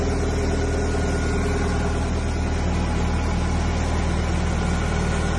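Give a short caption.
Kubota DC95 combine harvester's diesel engine running steadily, heard from the operator's seat.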